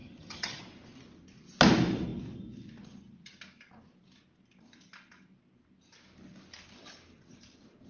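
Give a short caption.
Armoured sword-and-shield sparring: steel swords striking shields and plate armour in scattered sharp clangs and knocks.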